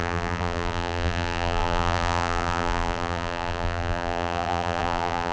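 Steady city road traffic on wet streets: a continuous wash of tyre noise over a low engine rumble.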